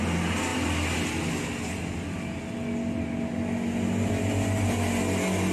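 A steady low engine hum, quieter in the middle and getting louder over the last couple of seconds.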